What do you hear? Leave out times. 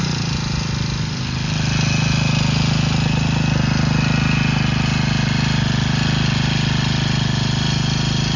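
Backpack brush cutter's small petrol engine idling steadily.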